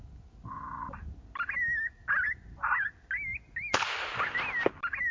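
Repeated high, wavering yelping cries, about two a second, and about four seconds in a single suppressed 6.5 Creedmoor AR-10 rifle shot with a short ringing tail; the yelps go on after it.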